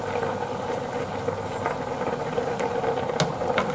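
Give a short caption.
Small saucepan of nameko mushroom soup simmering, the bubbling slowly dying down, with scattered clinks and scrapes of a metal ladle and a spatula against the pot and a ceramic bowl.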